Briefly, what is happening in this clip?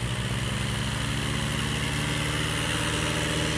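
Farm tractor's diesel engine working hard under load, hauling a trailer of logs uphill.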